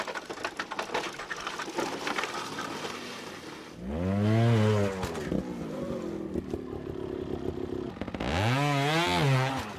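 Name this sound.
motorcycle engine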